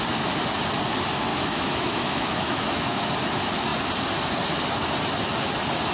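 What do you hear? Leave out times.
Shallow stream running over rocks: a steady, even rushing of water.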